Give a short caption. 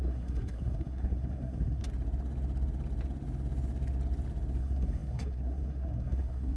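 Off-road 4x4's engine running steadily at low speed as it crawls along a rough dirt track, with scattered light clicks and knocks.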